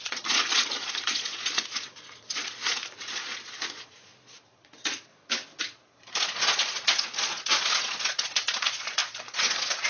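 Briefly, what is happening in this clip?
Kitchen work: scattered clinks and knocks of bowls and utensils.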